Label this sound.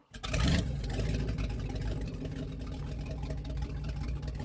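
engine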